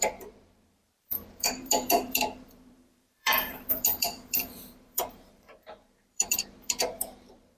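Ratchet wrench clicking in short runs of a few quick clicks, with pauses between, as a nut is run down onto the bolt through a snowblower driveshaft's U-joint yoke.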